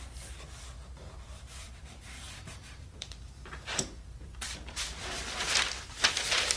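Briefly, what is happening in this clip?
Hands rubbing and pressing a veneer marquetry piece down onto a glued plywood board.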